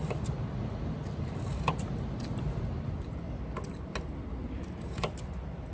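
Paring knife cutting a potato into small pieces on a wooden cutting board: sharp, irregular taps of the blade on the board, about six in all, over a steady low hum.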